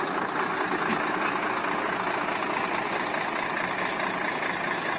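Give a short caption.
A Mercedes-Benz Actros 3235 concrete mixer truck running steadily at idle.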